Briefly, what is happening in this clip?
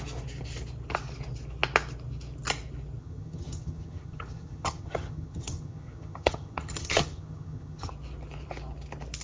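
Handling of card stock, paper and craft tools on a table: irregular light taps, clicks and rustles, a few sharper knocks among them, over a steady low hum.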